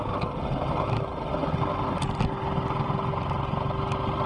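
Motorcycle engine running steadily while riding, heard from on board the bike, with a faint steady tone underneath.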